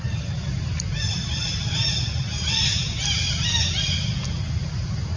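An animal giving a rapid run of high-pitched, arching calls for about three seconds, starting about a second in, over a steady low rumble.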